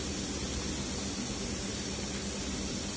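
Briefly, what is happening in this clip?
A steady, even hiss with a faint low hum underneath, unchanging throughout, with no distinct knocks or events.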